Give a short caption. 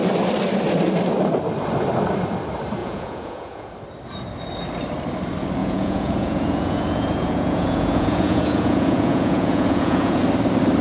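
A ČD class 754 'Brejlovec' diesel-electric locomotive and its passenger coaches passing, with the rumble of wheels on the rails building up as the train comes close.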